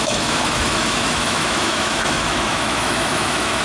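Steady hum and hiss from the running ozone-generator equipment, with one brief click about a quarter second in.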